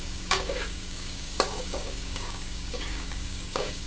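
A metal spatula scrapes and tosses chicken and vegetables around a black wok as they sizzle in hot oil, with a scrape about once a second; the sharpest comes about one and a half seconds in.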